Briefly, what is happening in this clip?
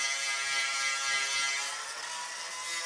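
Angle grinder running steadily under load, grinding down the seized steel pin that holds an old sliding-gate wheel so the wheel can be freed. A high whine with a hiss of grinding.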